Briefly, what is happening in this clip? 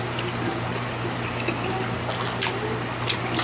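Close-up eating sounds: two people slurping and chewing instant noodles, with short wet smacks and clicks at irregular intervals. A steady low hum runs underneath.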